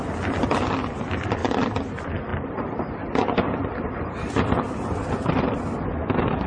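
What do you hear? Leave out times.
Controlled demolition of concrete high-rise blocks by explosive charges: a continuous rumble of the collapse with many sharp cracks and bangs.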